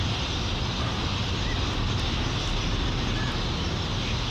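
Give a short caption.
Steady background noise, a low rumble under a hiss, with no distinct event.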